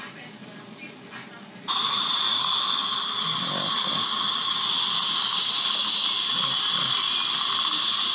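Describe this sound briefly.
Dental saliva ejector suction through a disposable SweFlex tongue-guard ejector.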